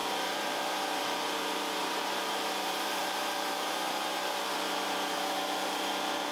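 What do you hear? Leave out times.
Vacuum cleaner motor running steadily.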